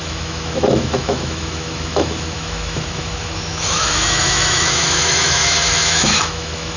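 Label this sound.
power drill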